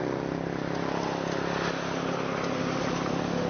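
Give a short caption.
A vehicle engine running steadily at an even speed.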